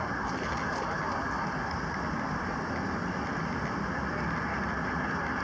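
Steady city street traffic noise, growing slightly louder near the end.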